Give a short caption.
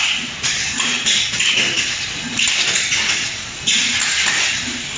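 Gear pump filling machine running on a bottle line.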